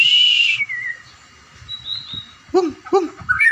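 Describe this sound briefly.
A caged white-rumped shama (murai batu) singing. Loud, varied whistled phrases, some gliding, come in bursts with short pauses between them, mixed with harsh, fast rattling trills.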